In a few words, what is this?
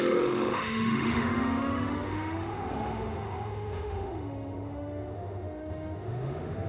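car engine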